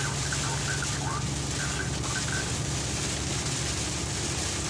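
Steady noise inside a vehicle's cab driving on a highway through heavy rain and wind: a constant engine hum under an even hiss of rain, wind and road spray.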